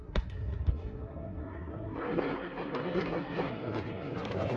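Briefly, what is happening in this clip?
F-35 fighter jet roaring past, very loud.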